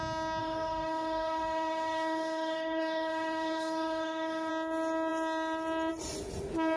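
Oncoming Indian Railways electric locomotive's horn sounding one long blast for about six seconds, breaking off briefly and then sounding again louder as the locomotive nears, over the steady rumble and clatter of the train's wheels on the track.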